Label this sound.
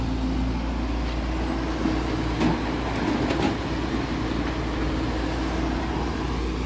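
excavator engine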